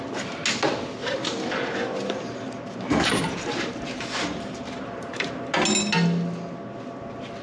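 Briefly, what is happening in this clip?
Scattered metal clinks and knocks as hands and a wrench work at a bolt on the base of a coin-laundry washer.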